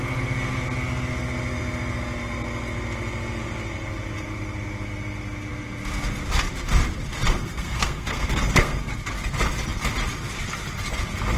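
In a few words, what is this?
ultralight aircraft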